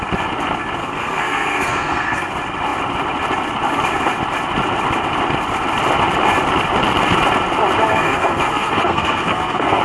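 Steady road and engine noise inside a car's cabin while driving at speed on an expressway, growing slightly louder through the stretch.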